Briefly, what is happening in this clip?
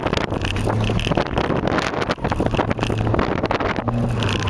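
Engine and road noise inside a Toyota Camry LE (cold air intake, aftermarket muffler) being driven hard through an autocross course, with heavy wind buffeting on the microphone.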